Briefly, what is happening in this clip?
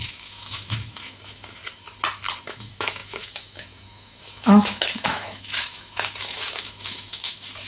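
Paper and card needle packet being opened by hand: crinkling and tearing of the paper wrapping with many small scattered clicks, in two spells.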